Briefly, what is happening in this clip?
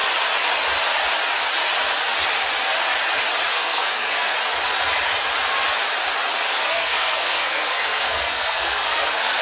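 A large congregation praying aloud all at once, many voices merging into a steady, even wash with no single voice standing out.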